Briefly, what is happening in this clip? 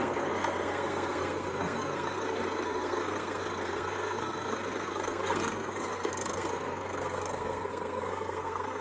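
Mahindra 475 DI tractor's diesel engine running steadily as the tractor drives with its tipping trailer.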